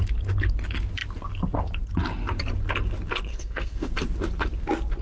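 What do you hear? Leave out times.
Close-miked eating sounds.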